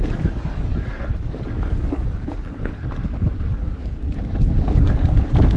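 Mountain bike descending a dirt trail at speed: wind on the microphone over the rumble of knobby tyres on dirt, with frequent knocks and rattles from bumps. It gets louder about four and a half seconds in.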